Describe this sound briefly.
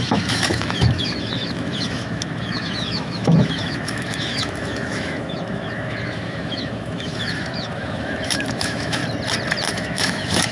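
Wet fishing net being hauled hand over hand into a small boat, with dripping water, mesh rustling and small knocks.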